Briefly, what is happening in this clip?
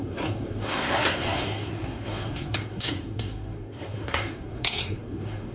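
A wrench clicking and clinking on the rear chain adjuster bolts of a 110cc Chinese ATV as they are turned to tighten the drive chain.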